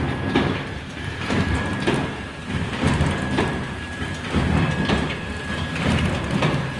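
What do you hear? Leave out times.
Automatic wet wipes packing machine running.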